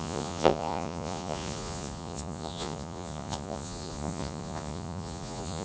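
Slices of beef tongue sizzling on a wire grill over charcoal: a steady hiss with scattered crackles and pops, and one sharper click a little under half a second in.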